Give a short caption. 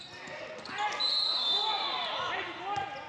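Basketball game in a large gym: a ball bouncing on the hardwood under a steady mix of player and spectator voices.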